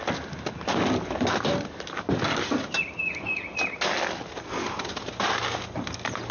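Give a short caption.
Irregular footsteps crunching through snow and dead brush.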